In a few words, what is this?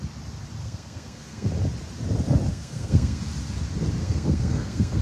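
wind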